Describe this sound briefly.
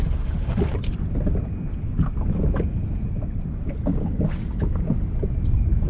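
Wind rumbling on the microphone aboard a small inflatable boat at sea, with water moving against the hull.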